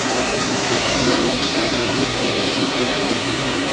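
Steady faint hiss with a low hum underneath from a 4.5 MHz solid-state Tesla coil (HFSSTC) running a plasma flame at its breakout point.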